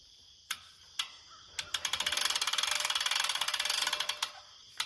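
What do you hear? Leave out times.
Hand-crank winch on a hog trap ratcheting rapidly as it is cranked, winding in the cable to lift the trap gate.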